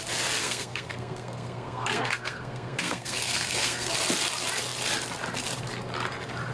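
Clear plastic packaging bags crinkling and rustling as they are handled, in irregular bursts.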